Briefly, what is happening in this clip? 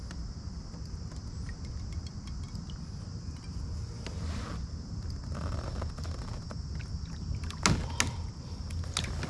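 Knocks, clicks and rattles of gear being handled on a plastic fishing kayak.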